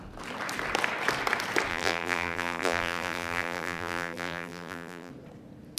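Audience applauding, a dense spread of claps that starts just after the start and fades out over the last second or so.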